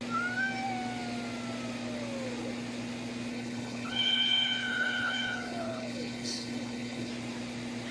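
Cat yowling in long drawn-out calls, three in all, each about two seconds long and sliding down in pitch at its end, over a steady low hum.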